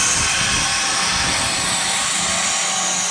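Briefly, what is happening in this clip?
Automatic wood spindle turning lathe running, its cutters shaving a spinning wooden chair-spindle blank with a steady high-pitched hiss and whine.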